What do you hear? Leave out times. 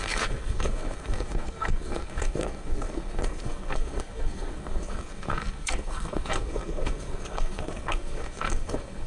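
Close-miked chewing with steady wet mouth clicks and smacks, and a few sharper clicks now and then.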